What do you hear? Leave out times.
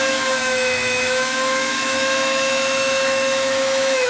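Handheld rotary tool with a small grinding stone running at full speed, a steady high whine over a hiss.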